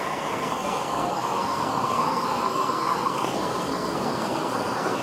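Handheld gas torch flame hissing steadily as it is played over freshly poured epoxy to pop the air bubbles at its surface.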